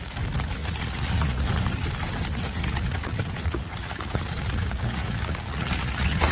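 Heavy rain falling steadily on the flysheet of a Hilleberg Soulo tent, heard from inside.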